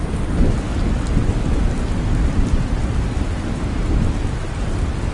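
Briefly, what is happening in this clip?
Steady heavy rain with a low rumble underneath, like a rainstorm, starting abruptly and running evenly without a break.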